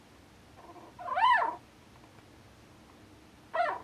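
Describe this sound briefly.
Newborn Norwegian Elkhound puppies squeaking and whimpering in their sleep while dreaming: about ten short, high, arching squeaks at irregular intervals.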